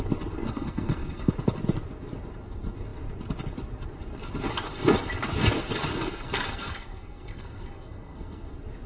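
Bharal hooves clattering and scraping on steep rock as the animals scramble and chase, in irregular clusters of knocks. The loudest knock comes about five seconds in, and it goes quieter near the end.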